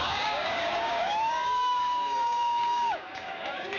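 Boxing crowd shouting and cheering. One voice holds a single long, high shout for about two seconds, starting a second in and breaking off near the end.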